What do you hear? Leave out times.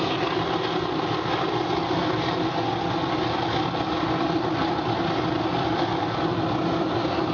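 Waste oil burner running flat out, its flame blasting into a barrel furnace: a loud, steady rushing noise with an even hum underneath.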